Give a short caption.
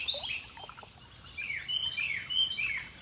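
Wild birds singing and calling.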